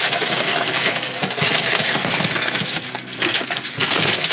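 Water splashing and sloshing in a boat's live well as smallmouth bass thrash while being grabbed by hand, a dense run of irregular splashes and slaps.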